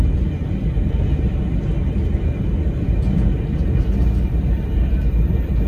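Steady low rumble of a VIA Rail passenger train in motion, heard from inside the passenger car.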